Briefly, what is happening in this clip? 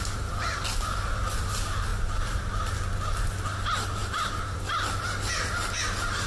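Crows cawing over and over, with scattered crackles and rustles of twigs and branches.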